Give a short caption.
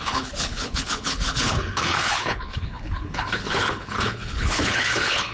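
Metal pizza peel scraping and rubbing across the stone floor of a pizza oven, working under a pizza stuck to the stone. A few light clicks and knocks come first.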